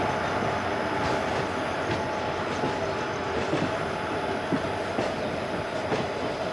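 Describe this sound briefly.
Passenger train coaches rolling out of a station, heard from on board.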